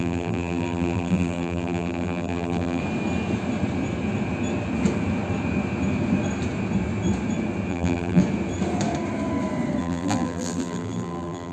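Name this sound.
tram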